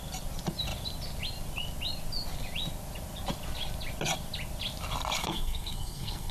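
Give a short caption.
A heavy cleaver knocking now and then against a wooden chopping block while a whole fish is scaled and cut, about a dozen sharp, irregularly spaced strokes, with birds chirping.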